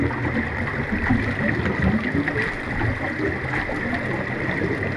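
Underwater bubbling and rushing water, a steady watery bubbling ambience.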